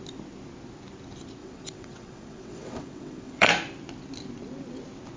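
Metal parts of an old Zeiss Ikon lock cylinder being handled during disassembly: a few faint small ticks, and one sharp metallic click about three and a half seconds in as the cam comes off.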